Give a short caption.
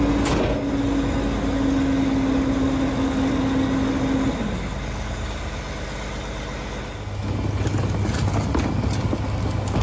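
Mack MR garbage truck running its Heil Formula 4000 rear packer: the engine is held at raised speed to drive the hydraulics, giving a steady whine.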